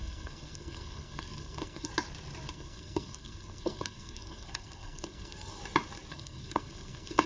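Meat frying in oil in a covered nonstick pan after its cooking liquid has dried off: a low steady sizzle broken by irregular sharp pops of spattering fat, the loudest near the end.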